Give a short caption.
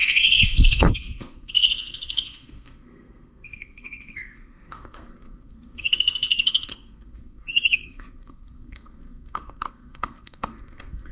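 A pet owl giving several short, buzzy calls, which the owner takes as a sign that he is hungry.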